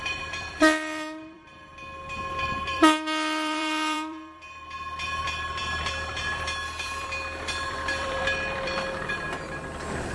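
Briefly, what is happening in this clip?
Pennsylvania Railroad doodlebug motor car approaching and sounding its horn: a held tone.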